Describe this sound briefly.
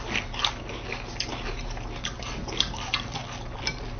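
Two people chewing mouthfuls of Special K Original cereal flakes in milk: many irregular crisp crunches of the slightly hard flakes.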